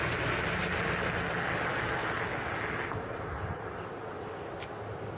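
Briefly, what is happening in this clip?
Two motor vehicles passing by on the road, one after the other: each engine and its tyre noise grows louder, peaks and fades away.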